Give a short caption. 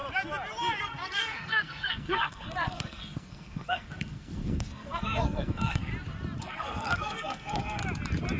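Several players' voices shouting and calling to one another during a football match, with running footsteps on the pitch beneath them.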